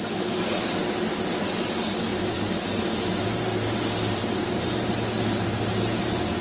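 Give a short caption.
Hobby paint spray booth exhaust fan running: a steady rush of air over a low motor hum.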